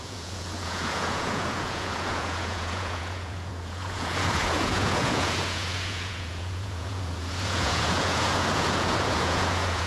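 Sea waves breaking and washing onto the beach in three swells of surf, a few seconds apart, the loudest about four and a half seconds in. A steady low hum runs underneath.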